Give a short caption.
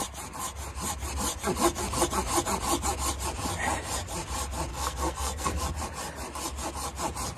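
Folding hand saw cutting through a dead log.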